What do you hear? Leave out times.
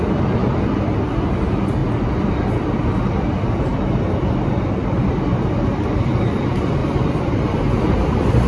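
Inside a Bombardier Movia C951 metro car running between stations: a steady rumble of wheels and running gear.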